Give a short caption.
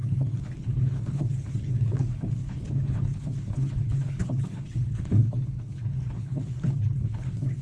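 Water rushing and splashing along the hull and float of an outrigger canoe under paddle: a steady low rush with scattered splashes.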